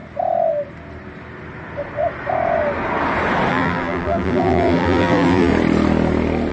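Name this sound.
dove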